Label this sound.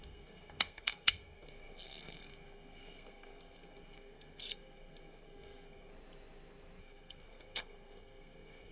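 wire crimper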